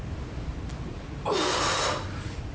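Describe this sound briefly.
A woman breathing hard with exertion.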